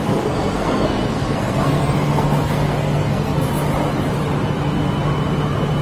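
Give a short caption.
E7/W7-series Shinkansen 'Kagayaki' train pulling out of the station, its cars running past the platform with a steady rumble of wheels and air.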